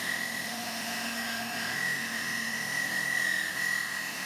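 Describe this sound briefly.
CNC metal spinning machine forming a steel blank, the forming roller pressing on the spinning steel: a steady rasping, grinding noise with a high whine that comes and goes.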